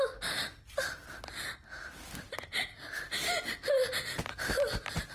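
A woman gasping and whimpering in fright after a fall, a string of short breathy sounds repeated several times.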